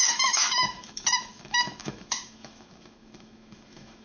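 Squeaker in a plush toy squeaked over and over as a small dog bites down on it. There is a quick run of high squeaks in the first second, then three single squeaks about half a second apart.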